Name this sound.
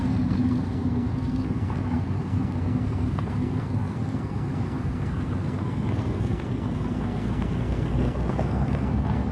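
engine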